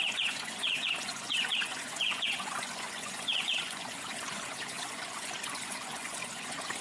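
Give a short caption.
Steady trickle of running water, with songbirds chirping over it in short clusters of quick high notes, a few rising in pitch.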